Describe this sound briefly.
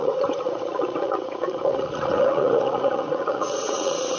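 Scuba diver breathing through a regulator, heard underwater through a camera housing.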